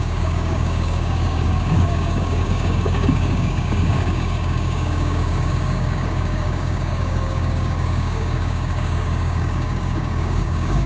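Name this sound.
garbage truck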